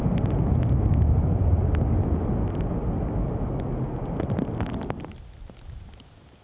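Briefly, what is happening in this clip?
Airbus A330 jet engines at full takeoff power: a loud, steady low rumble with sharp crackles as the airliner rolls and climbs away.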